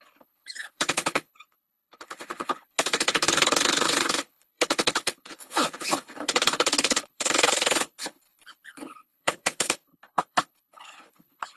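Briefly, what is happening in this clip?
Cordless impact driver driving screws into the plywood riser deck in several short bursts of fast hammering clicks.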